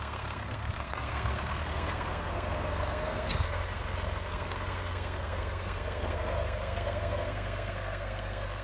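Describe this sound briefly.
Belarus 820 tractor's four-cylinder diesel engine running steadily under load as it pulls a disc plough through the soil, fading gradually as the tractor moves away.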